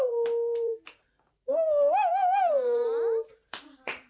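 Two long, wavering, howl-like vocal cries: the first dies away about a second in, and after a short pause the second rises, wavers and slides down at its end. A few sharp clicks fall between them.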